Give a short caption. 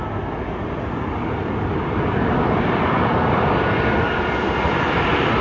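Airbus A380 with four Rolls-Royce Trent 900 turbofans on final approach, passing low overhead.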